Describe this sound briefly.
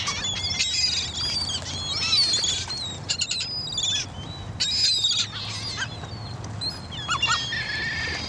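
A large flock of birds calling continuously, with many short, high-pitched cries overlapping one another, as they gather over the water to feed on dead fish.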